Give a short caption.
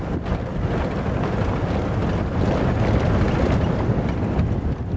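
Vehicle travelling along a gravel dirt road.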